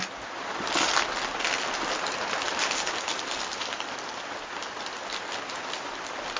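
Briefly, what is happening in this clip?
Rain falling steadily, heard as an even hiss.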